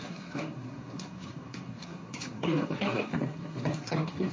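Small clicks and knocks of a metal antenna bracket being handled and pressed into a fuel nozzle's body, with a cluster of louder knocks in the second half.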